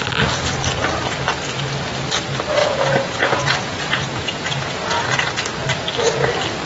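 A cat chewing and crunching thin, brittle pieces of dry food: faint, irregular crisp clicks and crunches.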